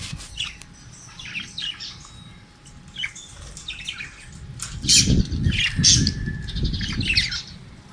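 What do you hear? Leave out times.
Caged budgerigars chirping and chattering in quick, short, high calls throughout.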